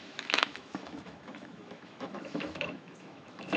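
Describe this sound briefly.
Scattered clicks, knocks and short squeaks of hands working silicone sealant onto a fuel-tank gasket, in an irregular rhythm.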